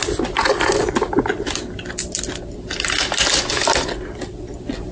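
Hard candy-shelled peanut M&M's clicking and knocking against each other as they are handled and sorted in a palm: small, irregular clicks scattered throughout.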